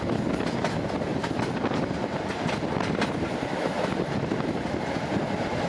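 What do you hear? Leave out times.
Passenger train running at speed, heard from a carriage window: a steady rumble of wheels on rail with scattered sharp clicks as the wheels pass over rail joints.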